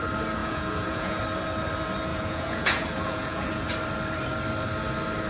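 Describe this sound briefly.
Steady hum of machinery running, holding several fixed tones.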